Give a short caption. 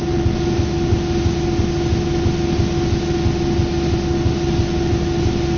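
Steady electrical hum from videotape playback: a constant mid-pitched tone over a low buzz, with no program sound, as the blank, unrecorded end of the tape plays back as static.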